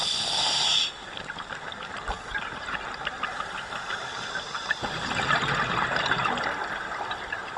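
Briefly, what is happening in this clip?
Scuba diver breathing through a regulator underwater.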